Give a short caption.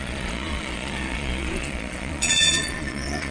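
Translohr rubber-tyred tram pulling slowly past at close range, a steady low rumble.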